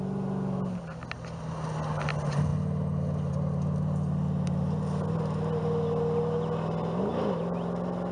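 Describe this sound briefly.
Rally truck's engine pulling hard along a gravel stage, its note held steady and high.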